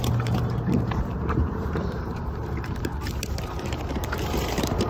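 Goats chewing mandarin oranges close up: irregular wet smacks and clicks.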